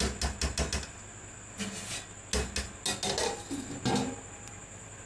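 A steel slotted spoon clanking against a steel cooking pot: a dozen or so sharp metallic knocks in uneven clusters, thickest in the first second, then stopping a little after four seconds in.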